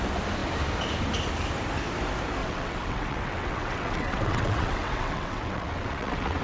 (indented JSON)
{
  "title": "leipzig lindenau, karl-heine-straße ecke zschochersche straße",
  "date": "2011-08-31 13:15:00",
  "description": "karl-heine-straße ecke zschochersche straße: eine vielbefahrene kreuzung zwischen verkehrslärm und momenten urbaner stille. autos, straßenbahnen, räder als urbane tongeber.",
  "latitude": "51.33",
  "longitude": "12.34",
  "altitude": "118",
  "timezone": "Europe/Berlin"
}